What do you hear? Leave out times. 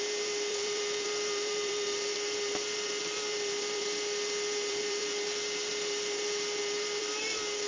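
A small electric motor of a power tool or cleaning machine running steadily at high speed, its pitch dipping briefly a few times.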